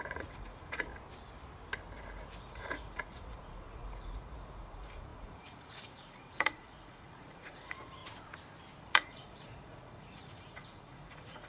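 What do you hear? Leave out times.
Greased steel gears of a manual chain hoist's gearbox being fitted onto their shafts by hand: scattered light metallic clicks and clinks.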